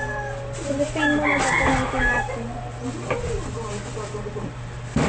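A rooster crowing, with thin plastic gloves rustling as they are pulled on. A single sharp snap comes near the end.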